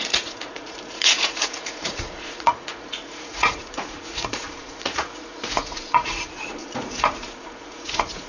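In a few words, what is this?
frying food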